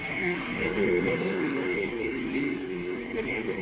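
An engine running steadily: a low drone with a thin, constant high whine above it.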